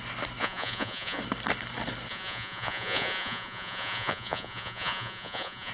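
Hands opening a leather pouch and handling the items packed inside: scattered small clicks, taps and crinkles at irregular intervals as the leather strap is pulled free and the contents are lifted out.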